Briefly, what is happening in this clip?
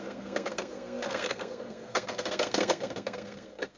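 Beyblade X spinning tops clattering in a plastic stadium, a rapid dense rattle of clicks over a steady hum.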